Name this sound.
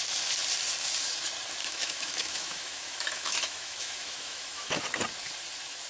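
frying pan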